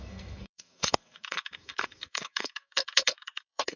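Computer keyboard typing: an irregular run of sharp keystroke clicks starting about half a second in. Before that there is a steady outdoor background noise that cuts off suddenly.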